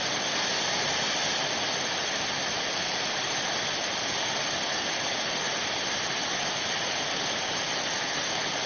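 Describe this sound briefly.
Wide, low creek waterfall spilling over rock ledges into a pool: a steady, unbroken rush of falling water.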